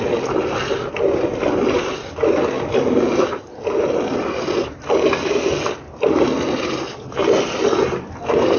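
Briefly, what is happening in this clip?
Cow being milked by hand into a steel bucket: a rapid, steady run of milk squirts hitting the milk already in the pail.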